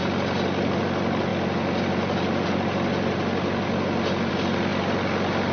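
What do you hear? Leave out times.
Engine-driven welder's engine running steadily.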